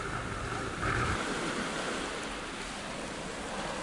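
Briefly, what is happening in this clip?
Ocean surf breaking and washing up a sandy beach, with wind buffeting the microphone.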